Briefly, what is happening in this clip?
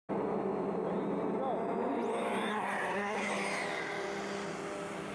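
Dead silence.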